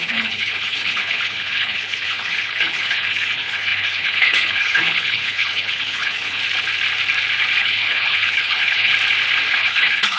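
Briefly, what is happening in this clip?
Food deep-frying in a large pot of hot oil, a steady sizzling hiss.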